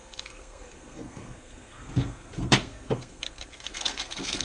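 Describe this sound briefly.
Clear plastic bags crinkling and rustling as they are handled, with small clicks and taps of new stove knobs being fitted onto the valve stems.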